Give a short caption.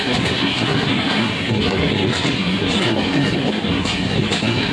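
Red-and-grey LHB passenger coaches of the Mysore–Tuticorin Express rolling past close by. The wheels clatter steadily over the rails over a continuous low rumble.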